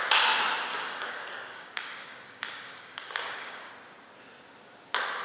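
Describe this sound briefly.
Table tennis ball clicking off the table and the players' paddles in several quick rallies, each a run of sharp ticks with a short echo, broken by brief pauses between points.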